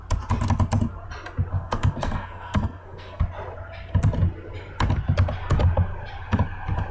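Typing on a computer keyboard: quick, irregular keystrokes, with a steady low hum underneath.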